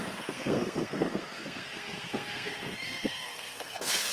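Mighty Mule 500 gate opener running as it swings the gate toward fully open, mixed with uneven low thumps and a short loud rustle about four seconds in.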